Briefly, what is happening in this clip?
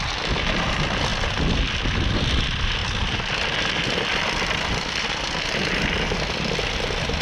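Nanrobot Lightning electric scooter riding along a gravel path: steady wind rush on the microphone with tyres crunching over the gravel.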